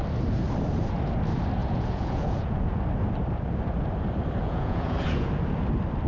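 Car driving along a country road: a steady low rumble of engine and tyres with wind buffeting the microphone. A brief hiss sounds about five seconds in.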